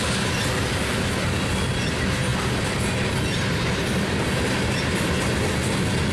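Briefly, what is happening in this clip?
Loaded freight cars of a unit train rolling past close by: a steady rumble and clatter of steel wheels on rail.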